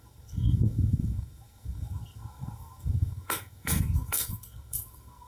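A knife working a dry palm branch: four sharp cracks in quick succession near the end, over low rumbling gusts of wind on the microphone.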